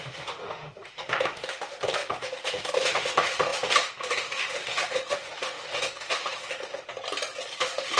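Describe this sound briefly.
Hand-stirring cake batter in a mixing bowl: a fast, continuous clatter of the utensil against the bowl.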